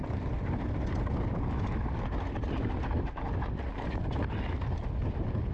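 Wind buffeting a GoPro microphone on a moving mountain bike, with the bike rattling and clicking over rough ground.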